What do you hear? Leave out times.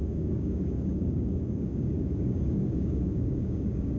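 Steady, unbroken cabin rumble of a Boeing 737 in flight: engine and airflow noise heard from inside the cabin at a window seat over the wing.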